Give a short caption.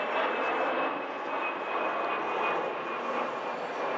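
Jet engines of a Germanwings Airbus A320-family twin-jet climbing out after takeoff.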